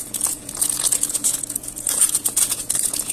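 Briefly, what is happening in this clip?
Thin foil wrappers crinkling and tearing as they are peeled by hand off chocolate eggs, in two long spells with a short pause between.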